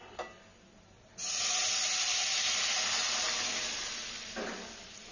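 Boiled moong dal with bottle gourd poured into hot mustard oil in a stainless-steel kadai: a sudden loud sizzle that starts about one and a half seconds in and slowly dies away, with a light knock near the end.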